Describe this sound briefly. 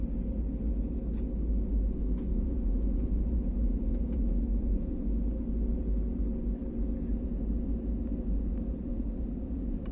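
Jet airliner cabin noise while taxiing: the engines hum steadily at low power over a continuous low rumble.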